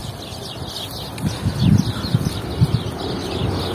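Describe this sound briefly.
Goats moving and grazing close by.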